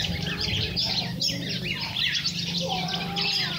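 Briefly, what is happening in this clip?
Red-cowled cardinals chirping constantly while feeding on the ground, many short high chirps overlapping.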